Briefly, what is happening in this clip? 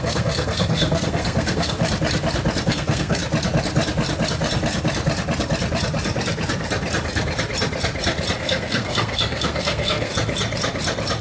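Nichols & Shepard steam traction engine running steadily, its exhaust and moving crank and valve gear keeping a rapid, even beat.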